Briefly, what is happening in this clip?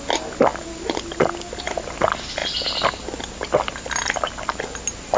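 A person gulping milk from a glass mug close to the microphone: a string of irregular soft swallowing clicks.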